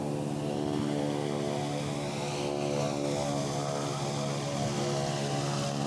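Electric RC aerobatic plane in flight, its Hacker A60 motor and 21x10 propeller giving a steady droning hum at a distance.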